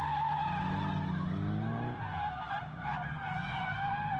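A small kei car engine revving, its pitch climbing over the first two seconds and then fading, under a steady wavering high squeal from sliding tyres.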